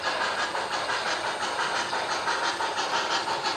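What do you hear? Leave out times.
HO scale model freight train with a steam locomotive running across the layout.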